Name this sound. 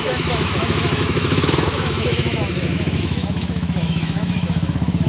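motorcycle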